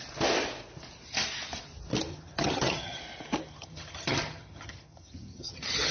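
Footsteps and handling knocks on a concrete floor: about seven irregular sharp knocks and clicks, a few loud, in a small hard-walled room.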